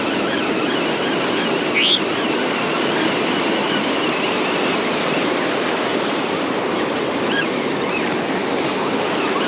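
Ocean surf breaking and washing up the beach in a steady rush, with a brief high rising squeak about one and a half seconds in.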